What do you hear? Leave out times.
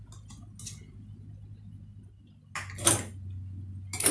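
Metal spoon clinking and scraping against a plastic cup and a pan while thick curd is spooned in: a few light clicks.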